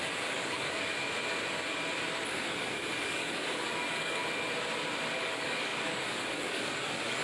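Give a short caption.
UV flatbed printer running: a steady mechanical whir of the machine as it prints, with a faint high whine that swells and fades now and then.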